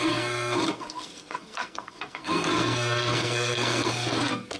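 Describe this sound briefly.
Electric sewing machine stitching a corner seam to reinforce it. It runs in three bursts.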